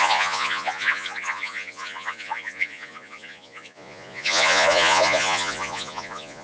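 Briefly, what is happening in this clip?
Hands swishing wild flowers and leaves in a steel bowl of water, with small splashes.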